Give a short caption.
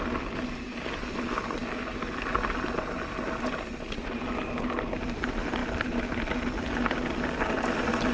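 Mountain bike rolling along a dirt singletrack: a steady rush of tyre and wind noise with a constant low hum.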